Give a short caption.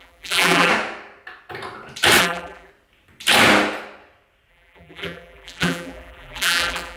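Hinge screws being driven back into the door jamb: a run of about eight short, loud bursts with brief pauses between them.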